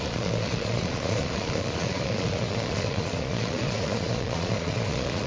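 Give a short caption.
Chrysler 360-based 408 cubic-inch stroker V8 with a Holley carburetor running on an engine dyno.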